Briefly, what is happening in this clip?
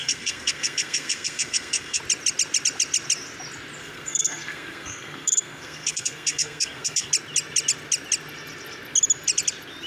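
A bird calling a long, fast, even series of short high notes.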